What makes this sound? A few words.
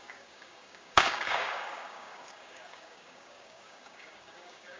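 starter pistol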